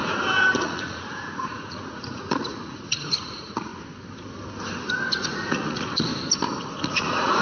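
Tennis rally on a hard court: sharp pops of the ball off the rackets and the court, coming in quick succession in the middle of the rally. Crowd noise swells near the end.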